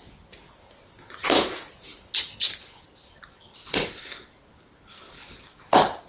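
Sharp clicks or slaps from a person's hands, most likely during signing: three loud ones about two seconds apart, with two softer smacks in between and faint breathy hiss.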